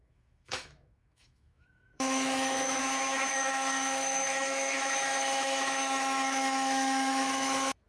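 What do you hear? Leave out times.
Corded palm sander running steadily as it sands the cured epoxy surface of a resin-encased skateboard deck.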